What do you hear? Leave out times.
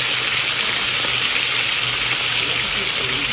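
Fish frying in hot oil in a pan, giving a steady sizzling hiss.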